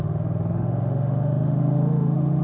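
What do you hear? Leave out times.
2019 Yamaha MT-07's parallel-twin through a Roadsitalia Doublefire titanium exhaust, pulling up through the gears.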